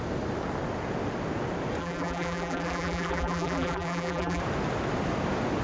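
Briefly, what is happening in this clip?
Ocean surf.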